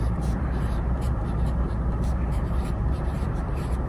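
Pencil writing on paper: many short scratching strokes as the words "My friends" are written out, over a steady low hum.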